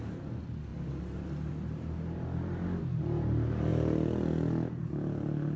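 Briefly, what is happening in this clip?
Street traffic.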